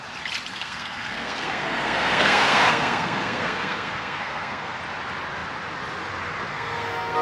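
Dirty water poured out of a Stihl wet-and-dry vacuum canister onto concrete: a splashing gush that swells about two and a half seconds in, then a steady pour and trickle.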